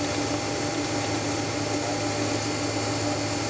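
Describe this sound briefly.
Steady cabin noise inside a Boeing 767-300 on the ground with its engines at low power: an even rush of air and engine sound with a constant hum of several steady tones.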